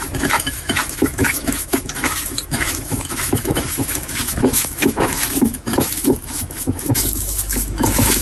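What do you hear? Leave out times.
Bare hand squeezing and turning raw chicken pieces in dry spices in a glass bowl to marinate them.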